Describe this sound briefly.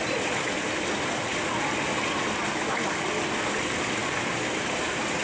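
Small waterfall trickling down a rock face into a shallow pool: a steady sound of falling, splashing water.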